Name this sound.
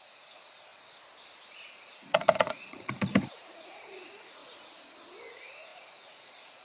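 forest ambience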